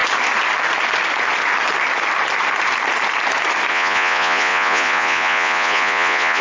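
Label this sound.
applause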